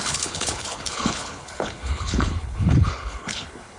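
Irregular taps of footsteps on hard ground during a walk with a dog, with a louder low rumble about three seconds in.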